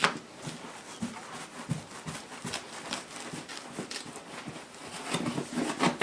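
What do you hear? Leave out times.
Self-adhesive felt sound-deadening pad being handled and pressed down by hand onto the rubber back of a car carpet.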